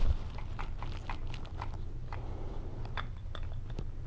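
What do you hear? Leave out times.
Light clicks and rattles of a Honda Grom's six-disc clutch pack, its friction discs and steel plates, being shifted and seated by hand in the clutch basket.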